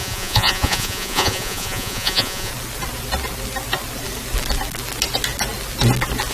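Scattered keystrokes on a computer keyboard, a few short clicks about a second apart, over steady microphone hiss and a low hum.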